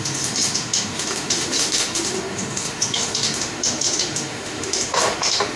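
Cumin seeds and panch phoron spluttering and crackling in hot oil in a pressure cooker: a tadka being tempered, with many irregular pops, and a louder knock about four and a half seconds in.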